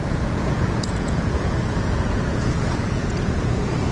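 Steady rushing noise with no clear pitch, heaviest in the low end, with a few faint high clicks about a second in.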